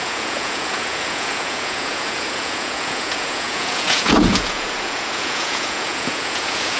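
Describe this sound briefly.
Sawn wooden planks clunking against a pile of planks as they are set down, about three loud knocks spread through the stretch, over a steady rushing background noise.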